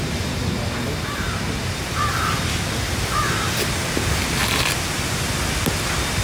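A crow cawing three times, about a second apart, over a steady low outdoor rumble. A short rustle and a single sharp click follow near the end.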